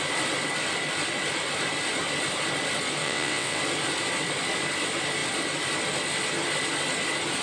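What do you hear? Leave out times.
Rolled ice cream machine running, its 1 HP R32 refrigeration compressor and condenser fan giving a steady whooshing hum with a thin, high whine over it, as the freezing plate pulls down below −14 degrees.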